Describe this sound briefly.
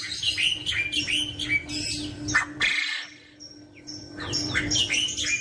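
Caged male quail and other cage birds calling: bursts of short, falling chirps and squawks with brief pauses between them, over a low steady hum.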